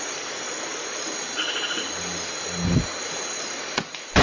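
Steady night chorus of crickets and insects. About four seconds in comes a sharp click, then a rifle shot: a very loud blast lasting about a second that cuts off abruptly. This is the second shot at the bird, and it hits its target.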